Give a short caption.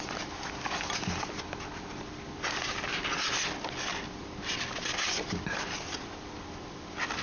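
Pages of a paperback book being leafed through by hand: several short bursts of paper rustling, with a few soft knocks of the book in the hands.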